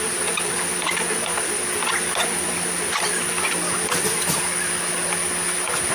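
Kitchen knife cutting beef heart into chunks on a plastic cutting board: about a dozen irregular knocks as the blade strikes the board, the loudest about three seconds in. A steady high-pitched insect drone carries on behind.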